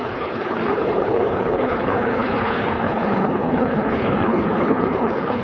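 Jet aircraft engine noise, a continuous rushing roar that grows louder about half a second in and then holds steady.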